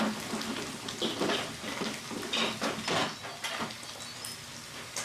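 Bacon fat sizzling steadily in a hot stainless skillet, with a series of clatters and knocks as the Instant Pot's lid is set on and locked, the loudest about three seconds in.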